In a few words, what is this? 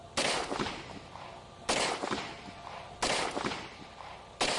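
pistol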